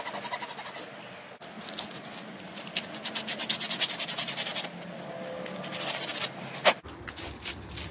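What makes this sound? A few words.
hacksaw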